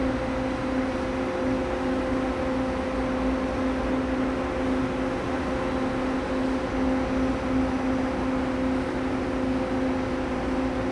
Kaohsiung Station - the train noise
Before starting the train noise, Sony ECM-MS907, Sony Hi-MD MZ-RH1
高雄市 (Kaohsiung City), 中華民國, 25 February